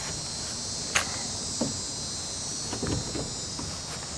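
Knocks and thumps of a kayak hull being handled and tipped up off a wheeled kayak cart, the sharpest about a second in, over a steady high insect buzz.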